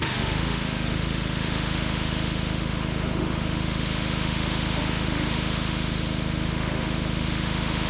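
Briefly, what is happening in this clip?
Pressure washer engine running steadily.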